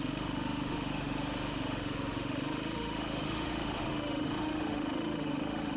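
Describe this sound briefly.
Dirt bike engine running under way, its pitch shifting with the throttle.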